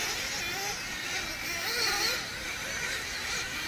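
Several 1/8-scale nitro buggy engines racing round a dirt track, their whines overlapping and rising and falling in pitch as they rev through the corners and straights, over a steady hiss.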